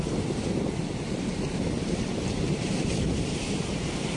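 Sea surf breaking and washing ashore in a steady rush, with wind buffeting the microphone.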